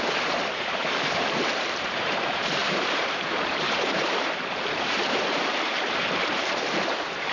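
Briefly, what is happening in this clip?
Small waves lapping onto a sandy beach.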